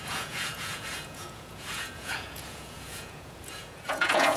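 A rag wiping and scrubbing the inside of a steel tractor disc blade wok (Portuguese wok): a series of rubbing strokes, becoming louder and harsher about four seconds in.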